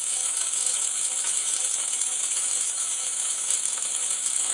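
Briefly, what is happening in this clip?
A few light knocks and clicks of steel being handled.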